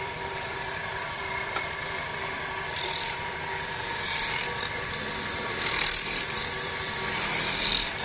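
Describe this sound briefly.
Wood lathe running with a steady hum while a hand-held turning chisel cuts a spinning mahogany blank.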